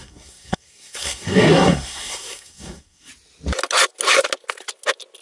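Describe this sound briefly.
Irregular clinks, knocks and scrapes of metal parts and hand tools being handled while a vintage Vespa scooter engine is dismantled.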